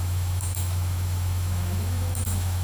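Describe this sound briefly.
Computer mouse clicking.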